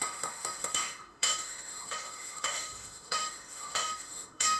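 Fork beating raw eggs in a stainless steel bowl: quick, repeated clinks and scrapes of the metal tines against the ringing bowl, whisking the eggs to a froth. The beating breaks off briefly twice.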